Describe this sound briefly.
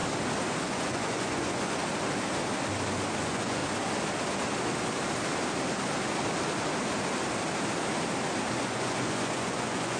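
Steady, loud rush of a mountain torrent in flood plunging as a waterfall through a narrow rock gorge, the stream swollen after a storm.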